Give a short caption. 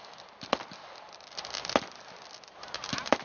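Fireworks display: irregular bangs and crackles from bursting shells.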